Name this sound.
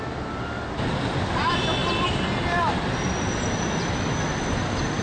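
traffic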